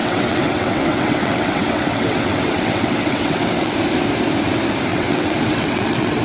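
Water jetting from a burst drinking-water main, a tall column of muddy water gushing up and splashing down into the trench, making a steady rushing noise.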